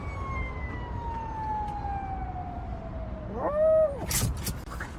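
Small dog howling like a siren: one long note sliding slowly down in pitch, then a shorter, louder howl that rises and falls about four seconds in, followed by a brief clatter.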